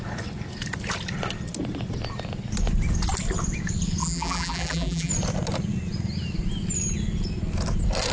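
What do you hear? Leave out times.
Birds chirping now and then over a low steady rumble, with a few brief knocks and rustles from a fishing net and trap being handled in a small wooden canoe.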